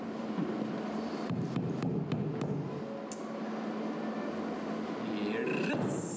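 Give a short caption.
A hand hammer tapping on a small object on stage.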